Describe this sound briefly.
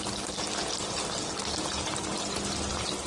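Whole pork sausages frying in hot oil in a pan, a steady sizzle with many small crackling pops.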